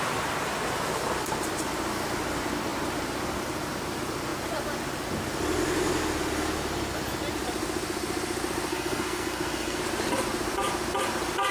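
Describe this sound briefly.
Street traffic noise.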